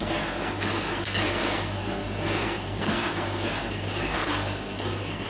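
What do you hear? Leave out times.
Hands rubbing moistened coarse semolina in a glass bowl: a soft, uneven gritty rustling as the grains are worked between the palms without kneading.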